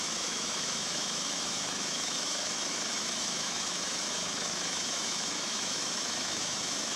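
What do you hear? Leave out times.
Twin-turbine Eurocopter EC135 T2+ helicopter running on the ground with its rotors turning: a steady, loud turbine whine and rotor noise.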